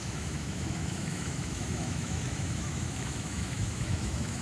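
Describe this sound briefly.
Fountain jets splashing steadily into a pond, a continuous hiss of falling water, with a low rumble of wind on the microphone.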